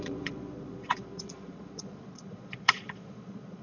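About ten light, irregular clicks from a computer mouse and keyboard while a drawing program is worked.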